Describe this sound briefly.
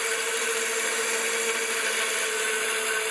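A motor running steadily, its hum wavering slowly up and down in pitch.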